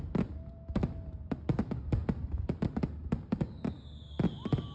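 Fireworks going off: a rapid, uneven run of sharp bangs and crackles over a low rumble, with a steady whistle about a second in and higher whistles near the end.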